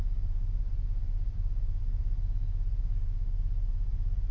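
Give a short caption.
Steady low hum with a fast, even flutter and no voice: the background noise of a voice recorder's recording, played back in the silent gap left for a spirit's answer.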